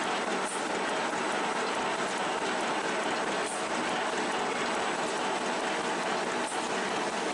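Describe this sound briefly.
A CDH-210F-2 handkerchief tissue paper machine line running: a loud, steady, dense mechanical clatter from its rollers and folding and cutting gear, with occasional sharp clicks.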